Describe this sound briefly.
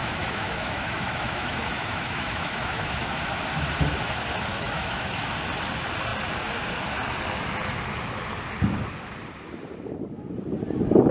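Steady rushing noise of running water, slowly growing a little louder.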